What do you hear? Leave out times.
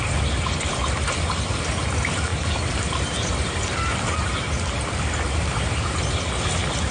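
Steady rain falling on wet pavement and puddles, a constant hiss scattered with small drop patters.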